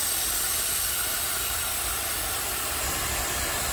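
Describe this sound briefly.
Metco wire flame-spray gun running steadily while metalizing with zinc-aluminium 85/15 wire: a loud, continuous hiss from the gas flame and compressed-air spray jet.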